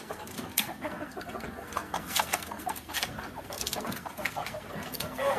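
Freedom Ranger chickens clucking inside stacked plastic poultry crates, with many short clicks and knocks from the birds and crates being handled. Near the end one bird gives a louder, long drawn-out call.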